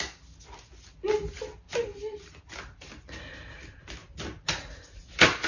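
A deck of cards shuffled by hand: irregular soft clicks and slaps of cards, a little louder near the end, with a couple of faint murmurs from a woman's voice.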